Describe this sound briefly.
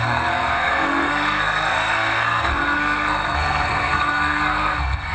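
Racing prototype's engine heard from inside the cockpit at speed, its revs rising and falling over and over as the driver shifts gears.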